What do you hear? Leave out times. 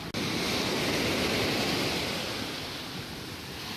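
Small waves breaking and washing up a sandy beach, a steady rush of surf.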